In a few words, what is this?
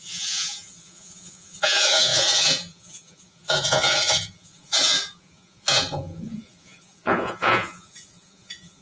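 wok spatula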